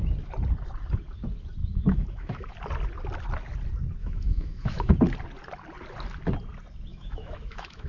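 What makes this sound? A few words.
kayak paddling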